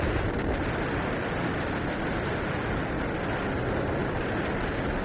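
Steady rush of wind and road noise from riding on a moving motorcycle, the wind blowing over the microphone.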